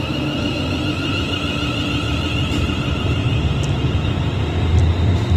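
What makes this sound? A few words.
train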